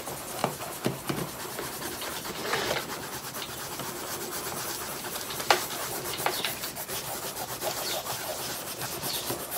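Coloured pencils scratching faintly on sketchbook paper as a rainbow is shaded in, with a few light clicks.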